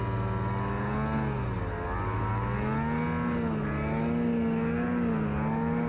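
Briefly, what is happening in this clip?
Snowmobile engine revving up and down under varying throttle while riding through deep powder snow.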